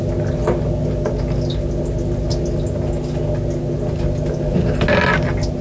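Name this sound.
hum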